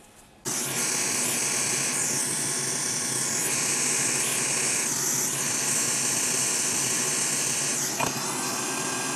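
Steady hissing noise with a faint hum, switching on abruptly about half a second in after near silence.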